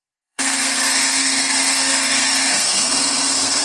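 Phlatprinter CNC foam cutter's spindle motor running steadily as it cuts a line through blue foam board, a loud whine with a hiss over it. It starts abruptly about half a second in, and its pitch dips briefly about three seconds in.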